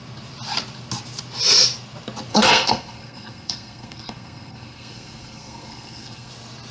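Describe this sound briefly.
Cardstock and the plastic scoring tool being handled on a We R Memory Keepers 1-2-3 Punch Board while scoring a box.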